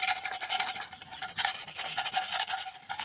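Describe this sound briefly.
Stiff brush scrubbing the rusty, foamy metal of an old alcohol stove's burner in quick rhythmic strokes, stopping briefly a few times.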